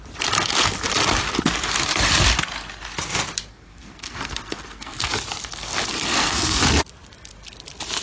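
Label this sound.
packing paper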